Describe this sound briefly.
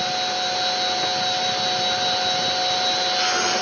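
Table saw running with a steady whine while its blade cuts a series of shallow angled kerfs into an old railway sleeper.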